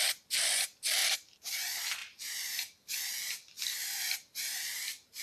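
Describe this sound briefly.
Rust-protective primer being sprayed onto metal lathe parts.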